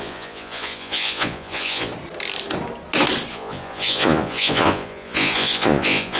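Socket ratchet wrench clicking in several short runs of back-and-forth strokes as fork and axle bolts are tightened.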